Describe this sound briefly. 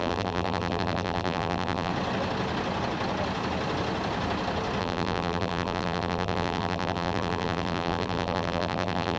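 A fire engine's engine running steadily at the scene.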